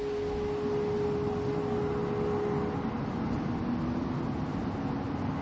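Soundtrack drone: a held note fades out about two and a half seconds in, under a steady rushing noise that swells slightly, and a lower held note comes in during the second half.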